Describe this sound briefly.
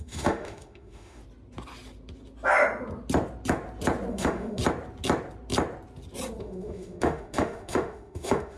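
Chef's knife slicing onions on a cutting board.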